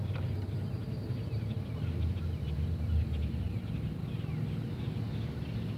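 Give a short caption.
Outdoor background sound: a steady low rumble with many faint, short bird chirps and small clicks over it.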